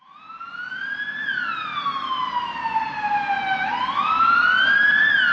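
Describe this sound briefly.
Ambulance siren in a slow wail.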